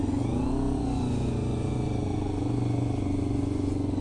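1992 Honda VFR750's V4 engine pulling the bike along at low speed, the revs rising over the first second and then holding nearly steady.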